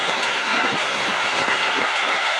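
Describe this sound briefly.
Electric freight train passing, hauled by a Class 186 locomotive: its covered sliding-wall wagons roll by with the wheels clicking over the rail joints, and the rolling noise grows steadily louder as the wagons come closer.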